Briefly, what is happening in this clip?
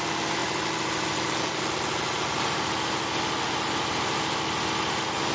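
Large stationary diesel engine of a fire-water pump set, running steadily at a constant speed.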